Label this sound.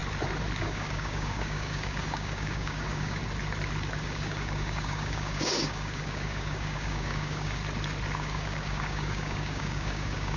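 running water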